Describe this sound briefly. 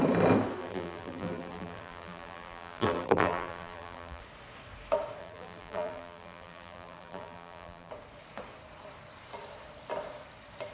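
Chicken frying in bacon grease in an electric skillet, a steady sizzle, with a spoon stirring and knocking against the pan.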